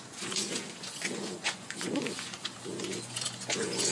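Two golden retriever puppies play-fighting, giving short low growls about once a second, with a few light clicks and scuffles from their wrestling.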